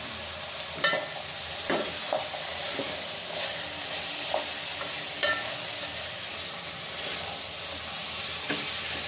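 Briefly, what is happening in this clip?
Freshly washed sangri (radish pods) sizzling steadily in hot oil in a metal pot. A wooden spoon stirs them, scraping and knocking against the pot several times.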